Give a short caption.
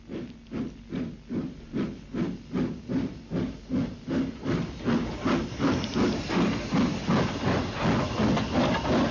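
UTA WT-class 'Jeep' 2-6-4T steam tank locomotive arriving under steam.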